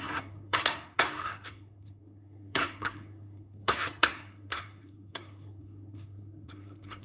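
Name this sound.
spoon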